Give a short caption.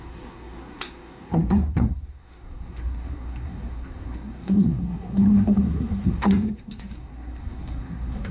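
A cordless power tool whirs in several short bursts as it works bolts, with sharp clicks and knocks of metal tools and parts between the runs.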